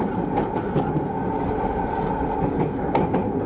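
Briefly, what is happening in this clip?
Running sound inside the motor car of a JR East E217 series electric multiple unit: a steady rumble of wheels on rail with a constant hum and many short clicks and clatters from the track.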